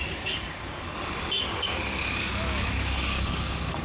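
Safari vehicle driving on a jungle track: a steady low engine and road rumble that grows louder in the second half.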